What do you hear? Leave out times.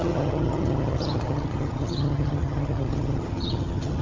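Outdoor ambience.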